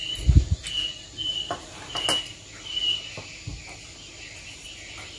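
Short high chirps repeating about twice a second from a small animal, with a low thump about half a second in and a few light knocks as tools are set down on a wooden table.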